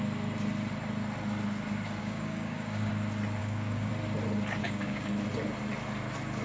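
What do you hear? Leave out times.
Two puppies play-wrestling in grass, heard only as faint scuffles and a few brief small sounds over a steady low machine hum.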